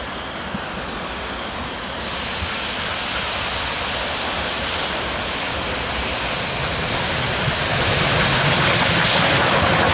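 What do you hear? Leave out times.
Soviet L-class steam locomotive L-3055 approaching and passing at speed with a passenger train.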